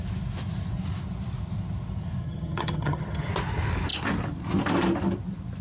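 Handling clatter: a short run of knocks, clicks and rattles between about two and a half and five seconds in, the sharpest near the middle, as hands work a brass drain valve over a plastic bucket. A steady low hum runs underneath.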